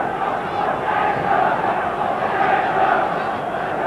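A large football stadium crowd: the steady din of thousands of voices from the stands during open play.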